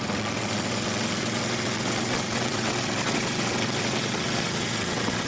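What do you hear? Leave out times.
A vehicle driving on a gravel road, heard from inside: a steady engine hum under an even rush of tyre and road noise, unchanging throughout.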